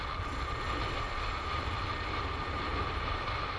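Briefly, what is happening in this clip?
Fishing reel drag buzzing steadily as a hooked tarpon pulls line off against it, with a low rumble underneath.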